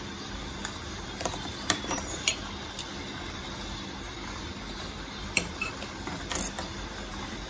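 A few light clicks and clinks of a metal fork against a ceramic plate as it is picked up and set back down, a cluster about two seconds in and the loudest near the end, over a faint steady hum.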